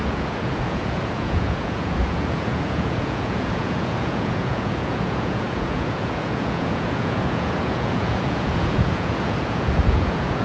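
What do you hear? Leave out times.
Steady, even wash of sea surf, with no separate waves rising or breaking out of it.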